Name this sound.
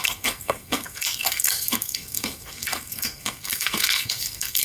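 chewing food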